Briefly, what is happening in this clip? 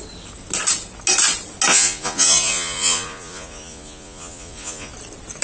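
Close-miked mukbang eating sounds: fingers and food clicking and scraping on a steel plate, with chewing in between.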